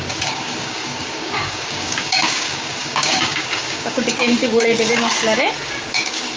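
A steel ladle stirring cubes of bottle gourd through sizzling masala in a pressure cooker pan. The oil sizzles steadily. From about two seconds in, the ladle scrapes and clinks repeatedly against the pan.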